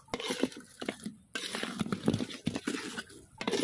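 Fried duck pieces sizzling in a pan of thick sweet-sour chili sauce as they are tossed and stirred, with clinks and scrapes of the utensil on the pan, in two long noisy stretches with a short break between them.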